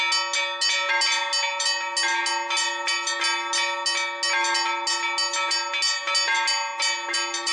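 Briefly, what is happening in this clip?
Four church bells ringing together in a fast, continuous peal.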